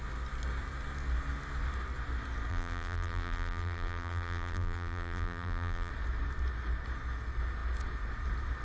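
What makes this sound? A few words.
motorcycle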